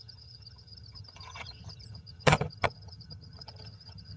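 Insects trilling steadily in a high, finely pulsing tone, with two sharp clicks a third of a second apart about two and a half seconds in.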